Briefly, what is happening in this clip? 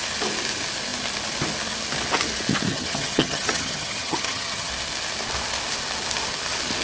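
Duck meat sizzling on a charcoal grill.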